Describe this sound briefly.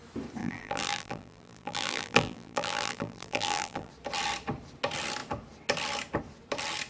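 Socket ratchet clicking in a steady run of strokes as a motorcycle front brake caliper mounting bolt is backed out of the fork leg.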